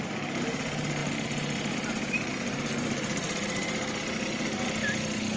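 Small outboard motor running steadily under way, with a fast even pulsing.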